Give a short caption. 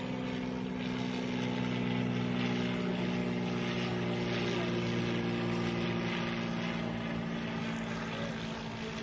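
Single-engine light propeller plane flying overhead while towing a banner.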